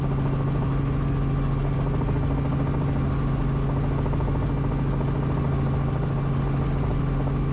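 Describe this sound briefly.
Helicopter in flight: a steady drone of engine and rotor, with a strong low hum that holds one pitch.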